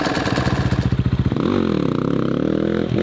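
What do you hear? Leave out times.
Dirt bike engines revving up and down again and again, their pitch climbing and falling with each twist of the throttle, with a few short lulls.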